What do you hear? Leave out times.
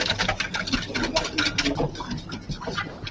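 A whisk beating eggs with salt and pepper in a stainless steel bowl, clicking rapidly against the metal.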